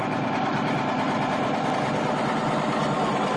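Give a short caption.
Engine-driven pumping unit running steadily.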